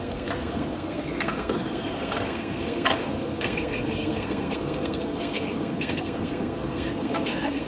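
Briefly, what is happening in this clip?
Oyster omelette frying on a large flat wok: egg and oysters sizzling in hot oil while two metal spatulas scrape and clack against the pan.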